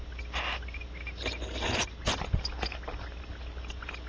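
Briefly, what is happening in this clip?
Barn owls moving about in a wooden nest box: many small clicks and scratches, with a few short harsh, noisy bursts.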